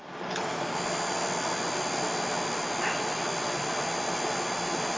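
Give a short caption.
Electric power window motor from a BMW door, held loose and run on its switch to drive to its fully-up position, giving a steady whine.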